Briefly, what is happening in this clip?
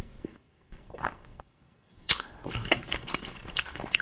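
Close-miked chewing and crunching, dense with wet crackly mouth clicks.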